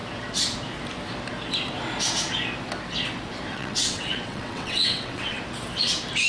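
A small bird chirping in short, irregular high-pitched calls, about eight in all, the loudest near the end.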